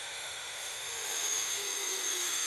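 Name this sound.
noise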